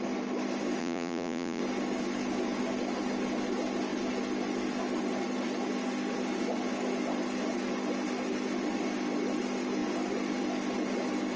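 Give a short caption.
A steady mechanical hum with several held tones.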